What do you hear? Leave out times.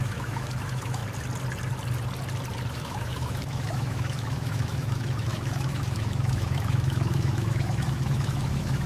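Water from a small three-tier cement waterfall splashing and trickling steadily into a goldfish pool.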